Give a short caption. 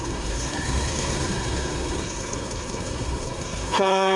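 Toy tanker truck moved over sand and gravel, with a faint whine that rises and falls in pitch as it goes.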